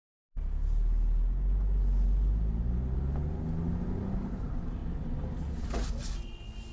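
Dashcam car's engine and road noise heard from inside the car, the engine note rising from about one and a half seconds in, then a sharp impact about five and a half seconds in as a sedan strikes the SUV just ahead, followed by a brief high beep.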